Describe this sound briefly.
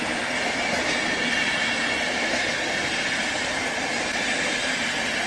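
Intercity train of IC passenger coaches with an electric locomotive rolling past, a steady noise of wheels running on the rails.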